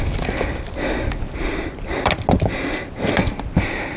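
Knocks and scrapes of a climber's hands, boots and gear on rock while scrambling up boulders: a few sharp knocks, the loudest two close together a little over two seconds in and another about a second later.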